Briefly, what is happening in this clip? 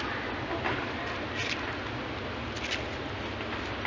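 Dry fallen leaves crackling in short, scattered ticks as young macaques scuffle and wrestle on leaf litter, over a steady outdoor hiss.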